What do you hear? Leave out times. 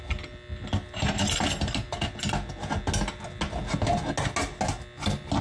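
Hand-cranked stainless steel food mill being turned as tomatoes are pressed through it, giving irregular runs of metal clicks and scraping with brief pauses between turns. A faint steady hum runs underneath.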